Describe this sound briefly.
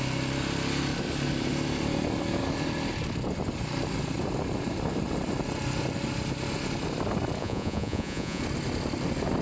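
Small motorcycle engine running steadily while riding along at an even speed.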